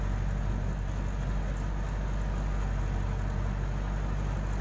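Case K-series backhoe loader's diesel engine running steadily as the machine drives along a dirt road.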